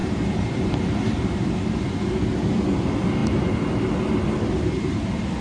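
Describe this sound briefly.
Steady cabin noise inside a parked Boeing 777-300ER: a low, even hum of the air-conditioning and ventilation, with a faint steady high whine running through it.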